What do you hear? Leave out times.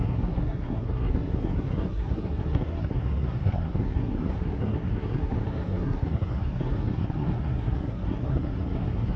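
Helicopter in flight: a loud, steady noise of rotor and turbine, unchanging throughout.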